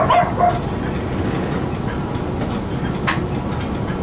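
A small dog barking faintly, a few short high yips in the first second.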